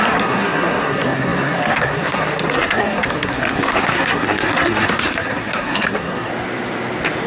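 Street traffic with a car engine running, a steady hum under scattered sharp clicks and ticks.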